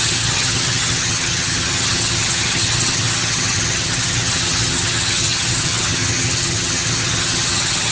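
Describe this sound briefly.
Gravity-feed spray gun spraying clear coat on compressed air.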